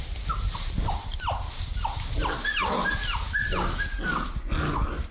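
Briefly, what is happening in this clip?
Puppies yipping and whimpering as they play.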